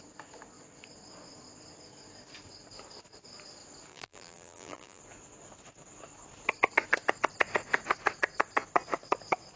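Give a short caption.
Steady chirring of crickets.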